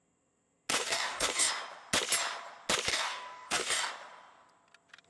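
Five shots in about three seconds from a Trailblazer Pivot 9mm straight-blowback folding rifle. Each shot is followed closely by the ring of a steel target being hit.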